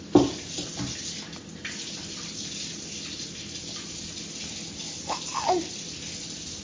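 Steady background hiss, with one sharp knock shortly after the start and a couple of brief, small vocal sounds about five seconds in.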